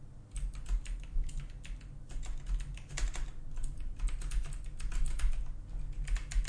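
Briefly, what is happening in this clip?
Typing on a computer keyboard: irregular runs of quick keystrokes with short pauses between them, over a steady low hum.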